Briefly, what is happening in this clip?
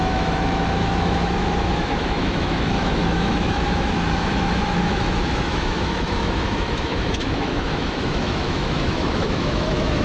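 Onboard sound of a Sodi GT5R rental kart's 270 cc, 9 hp single-cylinder four-stroke engine running hard at racing speed.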